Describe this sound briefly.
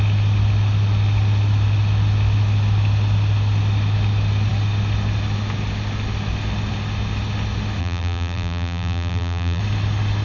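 Cockpit drone of a CASA C-212-200 Aviocar in flight: its twin Garrett TPE331 turboprops and propellers give a steady low hum.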